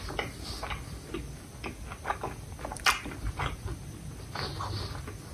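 A mouth chewing a mouthful of cheeseburger up close: soft, irregular wet smacks and clicks of the lips and teeth, with one sharper click about two and a half seconds in.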